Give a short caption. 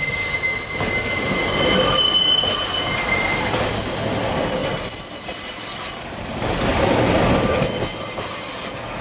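A rail vehicle running on the track, its wheels squealing in several high whining tones that come and go and change pitch, over a rumble of running gear.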